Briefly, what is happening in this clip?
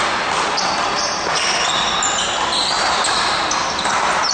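A rubber handball struck by hand and slapping off the wall and floor in a rally.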